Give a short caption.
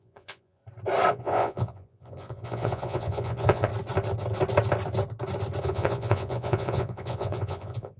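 Ratchet wrench clicking rapidly in two long runs while backing fasteners out of a metal throttle body, with a few knocks of parts and tools set down on the bench.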